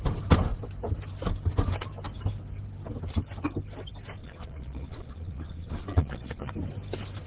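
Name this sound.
spice jars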